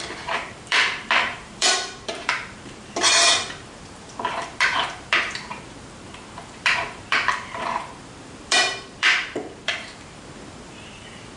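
Irregular clinks and scrapes against a bowl as a thick spice paste is mixed in it, with one longer scrape about three seconds in, then quieter for the last couple of seconds.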